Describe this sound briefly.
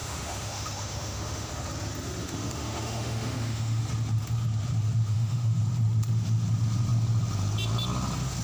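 Vehicle engine and wet-road traffic noise.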